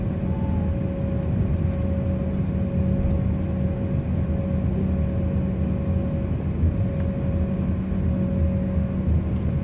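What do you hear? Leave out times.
Airliner's turbofan engines running at taxi power, heard from inside the cabin: a steady low rumble with a steady mid-pitched tone over it.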